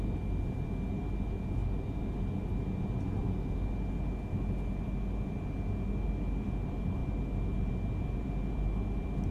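Yamagata Shinkansen Tsubasa train running, heard from inside the passenger car: a steady, even rumble with a thin steady high tone above it.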